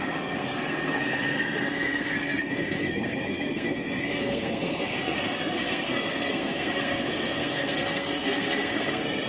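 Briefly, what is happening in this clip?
Steady drone of a river ferry's engine running underway, a constant hum with no change in pitch.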